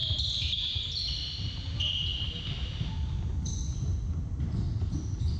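Basketball shoes squeaking on a hardwood gym floor as players run and cut. The squeaks come as a string of short, high chirps, thickest in the first three seconds and again from about four seconds in, over a steady low rumble.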